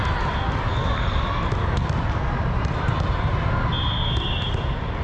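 Busy indoor volleyball tournament hall: steady crowd chatter with scattered sharp ball hits and bounces from the courts. A short, high referee's whistle sounds about three and a half seconds in.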